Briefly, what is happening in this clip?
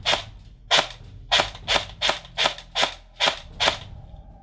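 Cyma M16A3 electric airsoft rifle firing on semi-automatic.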